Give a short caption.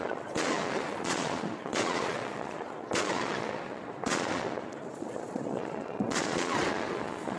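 A 61-shot Allevi F4 fireworks battery (cake) firing in rapid succession.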